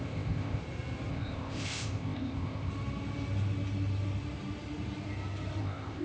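Suburban electric multiple-unit train passing on the adjacent track: a steady rumble and clatter of wheels with a faint motor hum. A short hiss comes about one and a half seconds in.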